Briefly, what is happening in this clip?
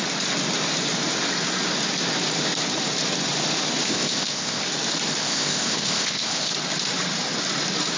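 Hailstorm: a steady hiss of hail and rain falling, with frequent sharp clicks of hailstones striking hard surfaces.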